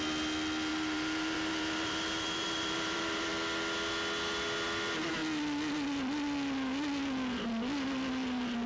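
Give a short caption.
Radical SR3's motorcycle-derived four-cylinder engine heard onboard, its pitch rising and falling gently at part throttle.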